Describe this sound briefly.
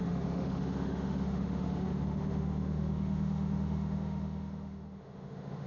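Ferry's engines running with a steady low drone and hum.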